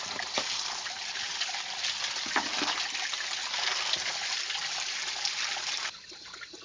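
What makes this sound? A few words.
water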